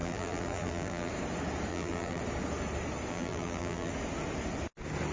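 Floodwater rushing and churning over a ledge, a steady wash of noise. It cuts out for an instant about four and a half seconds in, then steady rushing water resumes.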